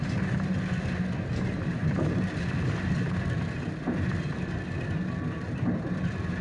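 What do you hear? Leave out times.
Cabin noise of a city bus on the move: a steady low hum from the drivetrain mixed with tyre and road noise.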